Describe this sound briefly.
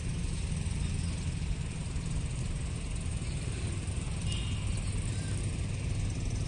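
Steady low drone of a boat's engine running out on the water, with an even hiss above it.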